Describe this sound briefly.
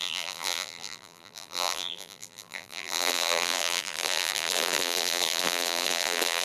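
Clear plastic garment bags crinkling and rustling as they are handled, in several spells with short pauses.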